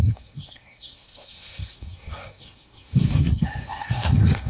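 Chickens clucking, with short high chirps over the first few seconds and a longer call near the end. From about three seconds in there is loud low rumbling handling noise on the microphone.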